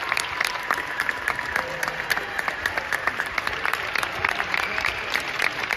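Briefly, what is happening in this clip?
Theatre audience applauding.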